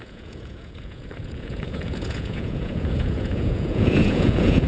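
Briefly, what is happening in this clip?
Wind rushing over a helmet-mounted action camera's microphone and the tyres and frame of a 2010 Cove Shocker mountain bike rumbling and rattling over loose gravel on a fast descent.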